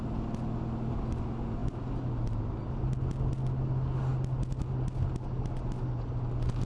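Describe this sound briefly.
1965 Buick Gran Sport's 401 cubic-inch nailhead V8 pulling the car along, heard from inside the cabin.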